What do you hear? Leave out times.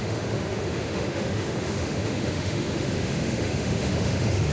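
Freight train cars rolling steadily past.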